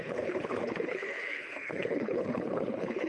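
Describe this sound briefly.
Scuba breathing heard underwater.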